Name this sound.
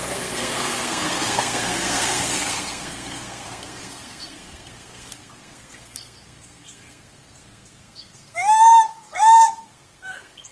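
water splashing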